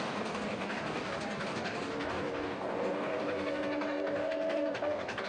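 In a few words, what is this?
train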